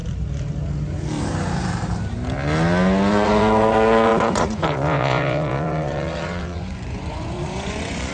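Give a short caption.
Several cars accelerating hard in turn, among them a Mazda Miata's four-cylinder and a Nissan 350Z's V6. The engine pitch rises through each pull, with sudden drops at the upshifts.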